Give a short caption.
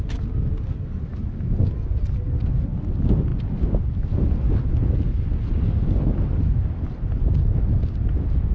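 Wind buffeting the camera microphone: a steady low rumble, with a few faint ticks.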